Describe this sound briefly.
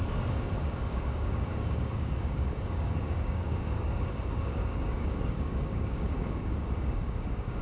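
Yamaha YZF-R6S sport bike's 600 cc inline-four engine running at a steady cruising speed, its even drone nearly buried under heavy wind rush on the microphone.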